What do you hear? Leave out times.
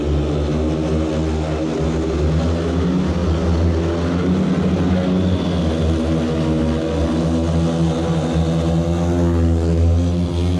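Speedway bikes' 500 cc single-cylinder methanol engines racing round the track at full throttle, the engine note rising and falling in pitch several times.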